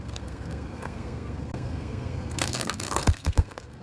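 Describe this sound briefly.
Hollow plastic toy airliner cracking and snapping under a rolling car tyre, in three bouts of sharp cracks, the last one dense. A steady low rumble runs underneath.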